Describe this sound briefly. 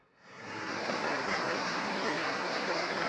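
Fast, muddy mountain river rushing over stones.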